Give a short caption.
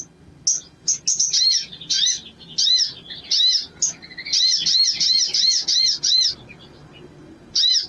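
Male olive-backed sunbird singing in fast bursts of repeated high, upswept chips.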